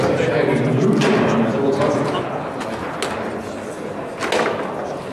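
Murmur of people talking in a large hall, with two sharp knocks about a second and a half apart in the second half; the second knock is the loudest.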